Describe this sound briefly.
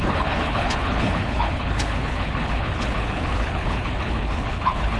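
Piper J3 Cub's 65-horsepower engine and propeller running steadily, heard from inside the cockpit with wind noise, through a wheel landing and roll-out on the runway.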